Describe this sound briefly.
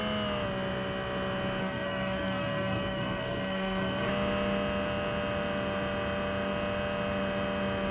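RC plane's motor and propeller, heard from a camera mounted on the plane.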